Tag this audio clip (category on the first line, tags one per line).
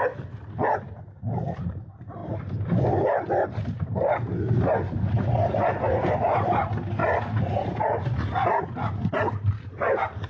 Soundscapes > Nature
Growling
Barking
Dogs